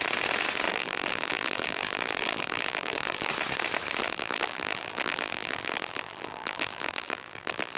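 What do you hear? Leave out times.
Brothers Pyrotechnics 'Sassy' 600-shot 500 g fireworks cake firing: a couple of single shots.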